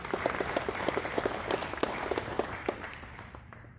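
A small congregation applauding: a round of hand claps that thins out and dies away near the end.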